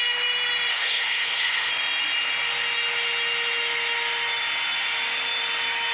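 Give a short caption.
DeWalt compact router working as a CNC spindle, running with a steady high whine while its bit routes a groove into a wood board. The pitch wavers slightly as the cut loads it.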